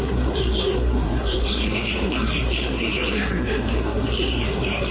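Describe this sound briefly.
Small birds chirping in runs of short, quick calls, over a steady low hum.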